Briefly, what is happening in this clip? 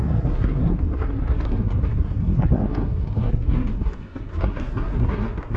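Wind buffeting the microphone over the clatter of a downhill mountain bike riding fast over rough trail.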